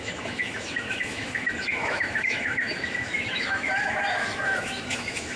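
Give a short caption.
A flock of peach-faced lovebirds chirping and chattering steadily.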